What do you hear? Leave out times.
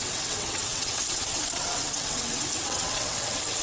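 Batter-coated cauliflower florets deep-frying in hot oil in a steel kadhai as more are dropped in one by one: a steady sizzle with scattered sharp crackles and pops. This is the first, light frying of gobi pakoras.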